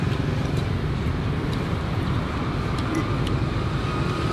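Steady street traffic noise, a continuous low rumble of passing vehicles, with a few faint light clicks over it.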